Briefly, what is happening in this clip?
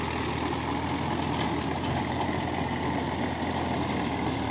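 Massey Ferguson 240 tractor's three-cylinder diesel engine running steadily under load while it drives a rotavator tilling soil.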